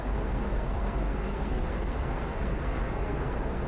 Poznan, Mateckiego street - window slit flute
recorder placed on a window sill. windows are closed but there is a small slit that lets in the outside sounds. Heavy traffic is already daunting at this time of a day. As well as unceasing landscape and gardening works in the neighborhood nearby. But the highlight of the recording is a sound that is similar to a wind instrument. It occurs only when the wind is strong and blows into western direction . You can also hear the cracks of my busted ankle. (sony d50)
Poznań, Poland, 13 April 2018, ~07:00